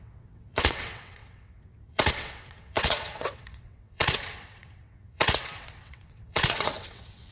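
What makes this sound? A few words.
air pistol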